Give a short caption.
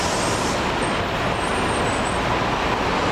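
Steady city street traffic noise: a continuous mix of passing cars and other motor vehicles with no single event standing out.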